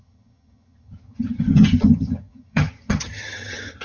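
Handling noises on a tabletop: a dull bump and rustle, then two sharp clicks and a short, faint scrape.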